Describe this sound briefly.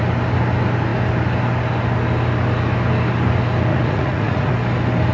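Steady low hum with a faint steady tone above it and an even background hiss, with no distinct events.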